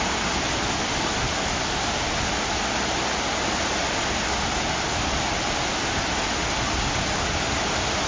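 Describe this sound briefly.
Water pouring over the edge of a weir, a steady, even rush with no breaks.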